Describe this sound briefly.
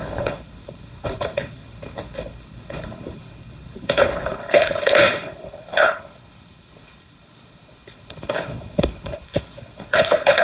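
Plastic balls rolling and rattling round the tracks of a three-tier cat ball-track tower as kittens bat at them, with sharper plastic clacks now and then.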